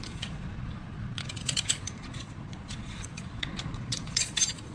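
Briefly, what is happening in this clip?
Metallic clicks and clinks from a Brava Metro commercial knob lockset as the key is turned back and forth in its cylinder and the tight knob is forced back onto an oversized shaft.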